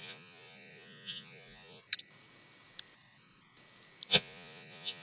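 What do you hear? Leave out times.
Computer keyboard being typed on slowly: faint, sharp key clicks at uneven intervals.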